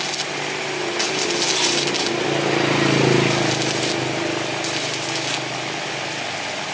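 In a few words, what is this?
power tool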